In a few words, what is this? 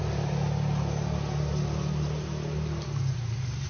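vehicle engine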